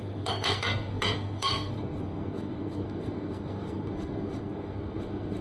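A small metal whisk clinking against a mixing bowl while mixing a protein and rice-cereal mix. There are five sharp knocks in the first two seconds, the last the loudest, then faint, quick ticks.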